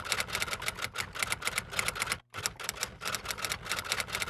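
Fast, continuous typewriter keystrokes, many sharp clacks a second, with one short break about halfway through.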